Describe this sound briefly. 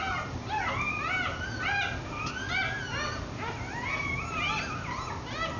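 A litter of newborn beagle puppies squealing and whimpering: many thin, high-pitched cries overlapping without pause, each rising and falling, as the puppies are put to the mother's teats to nurse.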